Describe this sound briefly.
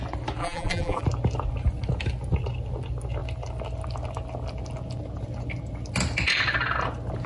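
Pot of chicken noodle soup simmering and bubbling while a black spoon stirs through it, knocking against the pot a few times. A steady low hum runs underneath.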